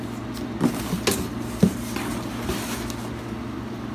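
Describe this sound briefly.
Rummaging through a cardboard box of loose wooden guitar-kit parts: cardboard rustling and a few light knocks of wood and card, over a steady low hum.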